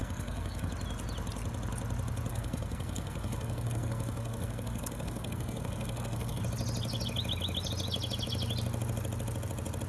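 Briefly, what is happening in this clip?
Mini Renown 101 toy live-steam engine running steadily at speed, a fast even ticking beat over a low hum, as it drives a model water pump by a string belt.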